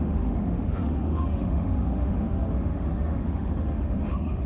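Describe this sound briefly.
BNSF freight train passing at a grade crossing: diesel locomotive engines rumble as it approaches.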